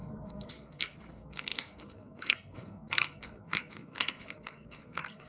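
Hand-turned pepper mill grinding peppercorns, a run of short grinding strokes about two a second.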